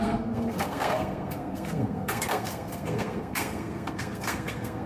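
Scattered knocks and clanks from hands-on installation work on a blower exhaust fan motor, about seven separate hits over a few seconds, with faint bits of voices underneath.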